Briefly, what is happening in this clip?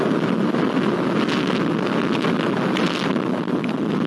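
Thunderstorm on the camera's microphone: a loud, steady rush of rain and wind, with scattered sharp ticks of drops.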